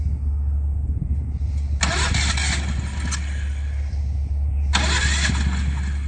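Predator 459cc single-cylinder four-stroke engine on a Mud Skipper mud motor being pull-started: two pulls about three seconds apart, each a burst of about a second and a half that dies away without the engine keeping running.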